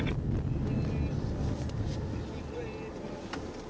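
Engine and road noise inside a moving police cruiser, a low rumble that fades gradually as the car eases off.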